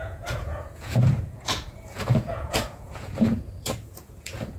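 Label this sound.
digging tool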